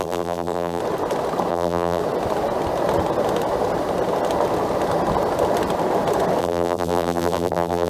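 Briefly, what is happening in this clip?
Electric bike rolling downhill on a dirt trail: a steady rumble of tyres over dirt with rattling from the bike, growing gradually louder as it picks up speed.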